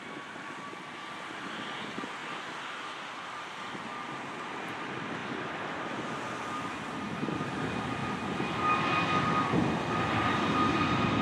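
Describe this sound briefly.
Boeing 737 MAX 8's CFM LEAP-1B jet engines spooling up to takeoff power.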